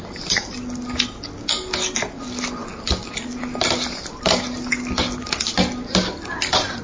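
Utensil clicking and tapping against a plastic baby bowl while food is cut up and scooped: irregular sharp clicks, about two a second.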